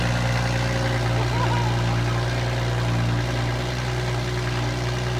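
Toyota Supra MK5 idling steadily on a cold start through its newly installed aftermarket exhaust, a deep, even drone with no revving.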